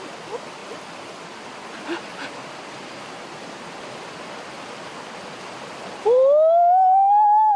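Steady rushing of a rocky forest stream. Near the end a young man gives one loud, drawn-out cry that rises and then falls in pitch.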